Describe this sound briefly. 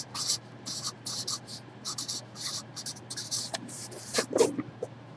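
Black felt-tip marker writing a name on a white cardboard box.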